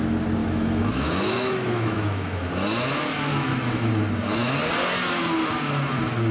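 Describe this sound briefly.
Nissan NV350 Caravan's QR20DE 2.0-litre inline-four petrol engine, heard at the exhaust tailpipe.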